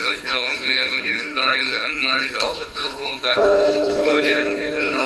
Osaka, Tennōji district, Shitennoji Temple area - chanting + bell
chanting in great unison with the shrine bell. voice recorded from a speaker outside of the building.
31 March 2013, ~12:00